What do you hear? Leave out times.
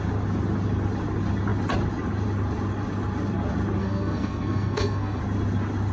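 Steady low hum of a motor-driven potter's wheel running.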